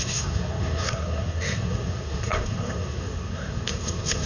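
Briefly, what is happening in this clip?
Motorcycle carburetor part being scrubbed clean in gasoline: bursts of quick scratchy rubbing strokes, with a few sharp clicks of small metal parts.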